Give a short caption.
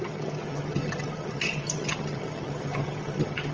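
Bare hands mixing and massaging wet seasoning into raw fish fillets in a bowl: irregular soft wet squishes and clicks, over a steady low hum.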